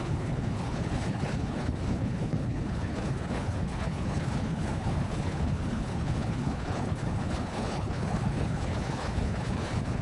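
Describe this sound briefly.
Steady road and wind noise of a car driving along a highway, a constant low rumble with no change.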